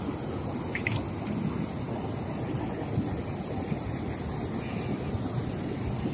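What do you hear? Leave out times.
Steady rush of water flowing over and below an overflowing tank's spillway. A few short knocks cut through it.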